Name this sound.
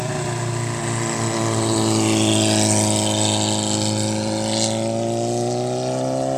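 motorcycle engine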